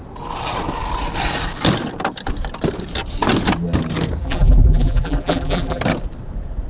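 An RC scale Toyota Land Cruiser 70 series truck tumbling over sandstone rock: a quick run of knocks and clatters, a heavy thump about four and a half seconds in, and a sharp click near the end.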